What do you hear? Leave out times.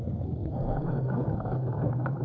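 Muffled underwater rumble of water against a submerged camera housing, with a low steady hum and scattered small ticks.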